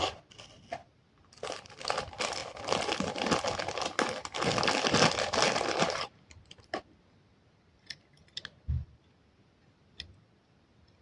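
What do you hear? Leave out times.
Hands unboxing a small die-cast toy car: scattered clicks and taps of the cardboard box flaps.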